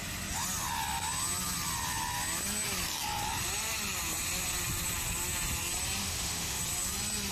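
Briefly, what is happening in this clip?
Small electric motors of a radio-controlled foam model plane running on the ground, their whine rising and falling several times as the throttle is worked, over a steady low rumble of wind on the microphone.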